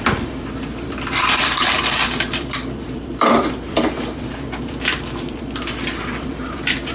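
Chocolate chips poured into a bowl of batter with a short rattle, then a metal spoon scraping and clinking against the mixing bowl as they are folded in. One sharp clink about three seconds in is the loudest sound, with a few lighter taps.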